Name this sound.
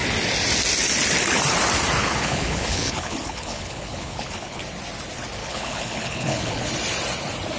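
waves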